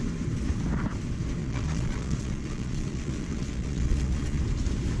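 Strong storm wind buffeting the camera's microphone in a loud, steady rumble, with a hiss of heavy rain over it.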